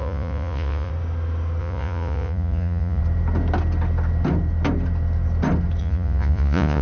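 Skid-steer loader engine running steadily. From about three and a half seconds in, several sharp knocks sound as chunks of broken driveway are handled and dropped in front of the machine.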